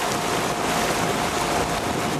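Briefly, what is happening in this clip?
Wind buffeting the microphone over rushing, lapping water, with a faint steady hum underneath.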